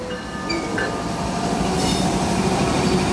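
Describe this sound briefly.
Diesel freight train at a grade crossing: a rumble builds as it approaches.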